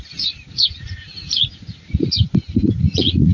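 A bird repeating a short, high chirp about twice a second. Wind buffets the microphone in gusts from past halfway.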